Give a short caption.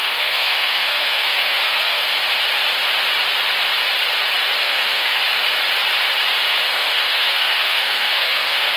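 Steady rushing noise on the flight deck of an Airbus A321neo climbing at high speed, mostly air flowing past the cockpit.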